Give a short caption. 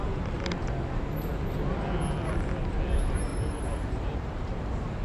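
Busy city street noise: passing road traffic under a steady low rumble of wind on the microphone of a moving camera.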